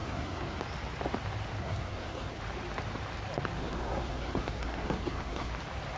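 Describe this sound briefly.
Rain falling steadily, with frequent sharp, irregular drop hits close by.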